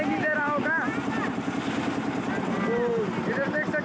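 A motor engine running steadily nearby with a fast, even throb, with people's voices over it.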